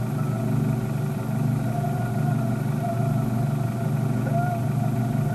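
Car engine idling with a faint, steady low hum.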